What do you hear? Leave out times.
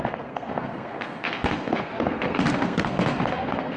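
Aerial fireworks display.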